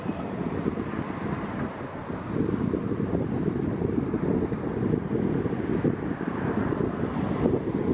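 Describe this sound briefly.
Wind on a compact camera's built-in microphone: a low rumble that rises and falls in gusts.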